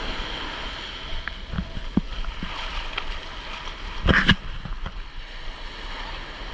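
Ocean surf washing onto the beach while wind buffets the microphone with a low rumble. A short, louder sound stands out a little past halfway.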